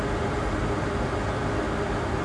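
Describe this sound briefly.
Steady low background noise of a workbench, like a fan running.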